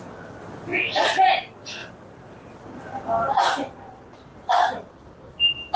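A person's voice in a few short, sharp outbursts, the loudest a double one about a second in, then others a couple of seconds apart. A brief high beep sounds near the end.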